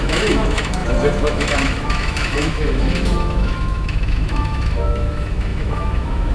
amsterdam, hartenstraat, piano play
listening to piano play that comes out of an open window of a nearby house
international city scapes - social ambiences and topographic field recordings
6 July 2010, 17:02